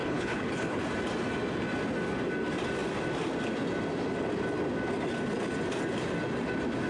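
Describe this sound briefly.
Freight train cars rolling past close by: a steady loud rumble of wheels on rail with scattered clicks over rail joints, and a thin steady high tone running through it.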